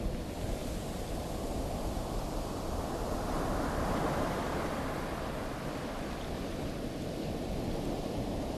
Clifton Park, Cromer, UK - Ocean Waves and Lapping water
Ocean waves and lapping water around feet in the sea foam on Cromer beach.
Zoom F1 and Zoom XYH-6 Stereo capsule
13 June 2020, 14:37